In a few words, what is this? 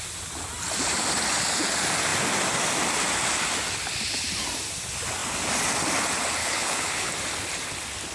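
sea waves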